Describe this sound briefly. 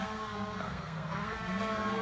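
Rally cars' engines revving hard as they slide through the snow, the pitch climbing and dropping again and again with throttle and gear changes.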